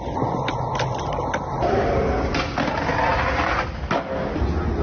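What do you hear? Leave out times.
Skateboards rolling on concrete.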